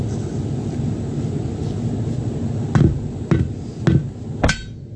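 Hammer blows on a tire bead at the wheel rim while the tire is dismounted by hand: five sharp strikes with a short metallic ring, about half a second apart, starting about three seconds in. Before them, a low steady rumble.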